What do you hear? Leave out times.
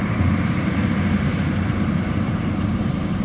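John Deere 9520RX tracked tractor's 520 hp diesel engine running steadily under load while pulling a fertilizer spreader across the field.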